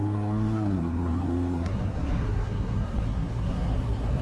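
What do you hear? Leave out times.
BMW R 1250 GS boxer-twin engine accelerating through the gears, its pitch rising under throttle and dropping back at each upshift, several times over, with steady wind rush.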